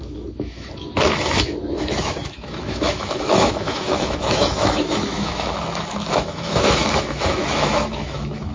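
Paper sandwich wrapper rustling and crinkling as it is handled and pulled, starting about a second in.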